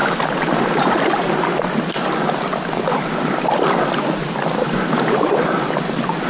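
Shallow stream water sloshing and splashing in small, irregular bursts, with one sharp click about two seconds in.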